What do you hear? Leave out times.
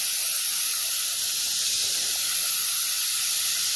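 Airbrush spraying paint.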